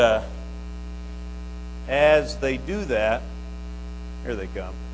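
Steady electrical mains hum, a low even drone, under a man's voice saying a few short phrases through the microphones.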